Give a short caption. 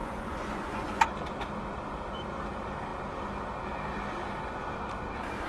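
PKP Intercity ED160 Stadler Flirt electric train at the platform, giving a steady low hum and hiss.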